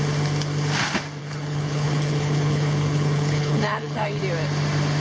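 Caterpillar 330D L excavator's diesel engine running at a steady, loud drone. A short rush of noise comes about half a second in, and a brief wavering higher-pitched sound near the end.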